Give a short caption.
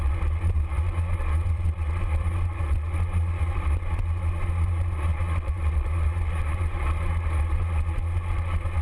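Steady wind rumble buffeting the microphone of a camera mounted on a moving bicycle, with road and tyre noise mixed in.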